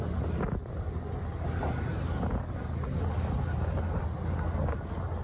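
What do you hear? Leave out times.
A small vehicle's engine running steadily while riding through traffic, with a low rumble and wind buffeting the microphone, and scattered short knocks.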